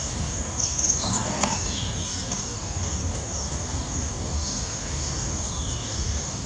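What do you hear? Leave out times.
Steady high-pitched insect drone.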